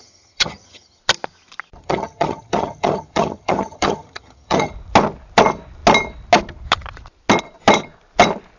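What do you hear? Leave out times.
Small hatchet chopping at the edge of a thick round slice of log, hewing off the bark: a long series of sharp wooden chops.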